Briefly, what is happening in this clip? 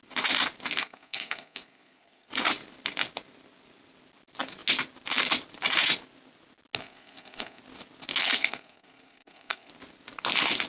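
Two cockatiels grinding their beaks.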